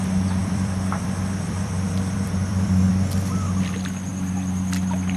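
A steady low hum with a constant high-pitched whine above it, and a few faint clicks in the second half.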